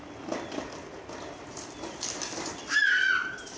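A toddler's high-pitched squeal, held for about half a second about two and a half seconds in, over a faint background of a small tricycle moving on a concrete floor.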